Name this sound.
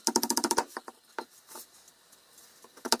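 hand tool on wood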